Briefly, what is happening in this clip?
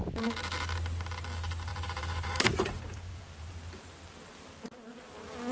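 Honeybees buzzing over an opened hive, a steady hum whose pitch wavers as bees fly close past.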